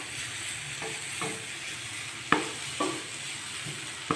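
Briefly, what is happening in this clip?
Wooden spatula scraping and knocking against a nonstick frying pan as grated coconut is stirred and dry-roasted, over a steady hiss of light sizzling.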